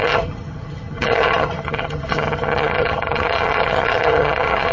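Drive chain of a 1985 Honda ATC 70 turned by hand through its rear axle, running over a newly installed chain tensioner with a steady whirring hum and a fine rattle that settles in about a second in. The noise comes from the chain tensioner: it stops once the tensioner is loosened.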